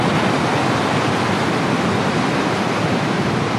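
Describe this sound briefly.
Ocean surf.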